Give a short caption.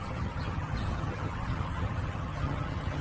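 Steady low outdoor rumble, like distant traffic or wind on the microphone.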